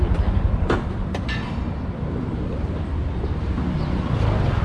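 Motorbike engine running with a low rumble, pulsing fast at first. Two sharp clicks a little over half a second in.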